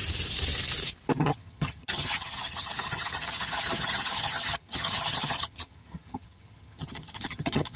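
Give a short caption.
A brush scrubbing rusty steel pliers halves in a tub of liquid, in bursts of quick scratchy strokes with short pauses.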